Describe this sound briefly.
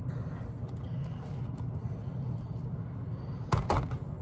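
A person chewing and handling barbecue takeout food, with small clicks and scrapes from clear plastic containers over a steady low hum. One sharp knock.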